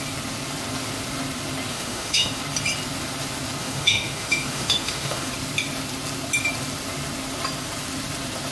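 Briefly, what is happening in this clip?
A metal spoon scraping and clinking against a glass food-storage container and a ceramic bowl as salad is spooned out: a scattered series of light, sharp clinks over a steady background hiss.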